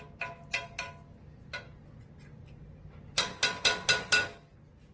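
Metal spoon clinking against a skillet while food is stirred in it: a few scattered ringing clinks, then a quick run of about six louder taps near the end.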